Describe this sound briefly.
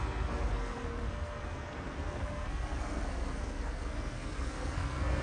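Casablanca California Zephyr ceiling fan running with five South Seas blades: a steady rush of moving air over a low, uneven rumble, with a faint steady hum.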